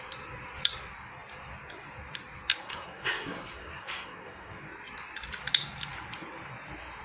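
Plastic clicks and taps from handling a plastic watch security display stand and its sensor cable plug as it is pulled out of the stand and pushed back in. The clicks are scattered and short, with the sharpest about half a second in and a quick cluster around five and a half seconds in.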